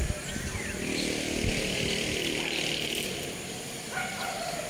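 A motor vehicle engine passing by, rising and fading over a couple of seconds, with a few short falling bird chirps.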